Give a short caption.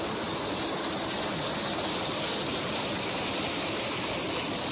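A thick jet of water from a tubewell pipe gushing and splashing into a concrete tank, making a loud, steady rushing noise.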